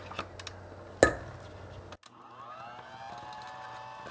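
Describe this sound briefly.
A silicone spatula scraping and tapping cream cheese out of its tub into a stainless steel bowl, with sharp clinks against the metal.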